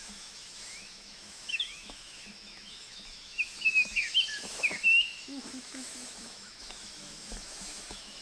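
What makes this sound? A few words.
birds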